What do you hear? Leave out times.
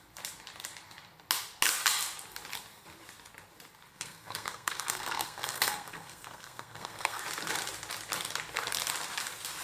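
Clear plastic kit bag crinkling and rustling as hands handle and open it, with sheets of paper rustling as they are drawn out.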